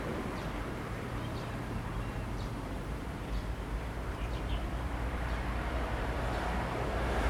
大武漁港, Dawu Township - In the fishing port
In the fishing port, Traffic Sound, Birdsong, The weather is very hot
Zoom H2n MS +XY